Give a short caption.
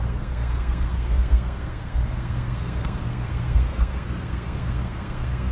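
Sport motorcycle's engine idling with the bike standing still: a steady low rumble.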